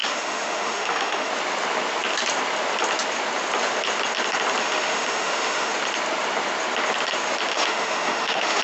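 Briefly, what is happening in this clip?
Motorised spinning butterfly cat toy (a flower base whirling a butterfly on a wire) running.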